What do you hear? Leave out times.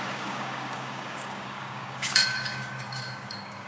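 Putted discs striking the hanging metal chains of a disc golf basket.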